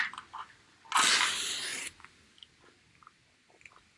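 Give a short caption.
A match being struck to light a candle: some small scrapes.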